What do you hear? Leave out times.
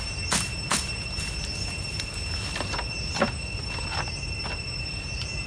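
Steady high-pitched insect drone, with a few sharp knocks.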